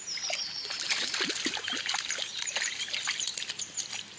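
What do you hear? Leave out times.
Songbirds singing in repeated high chirping phrases.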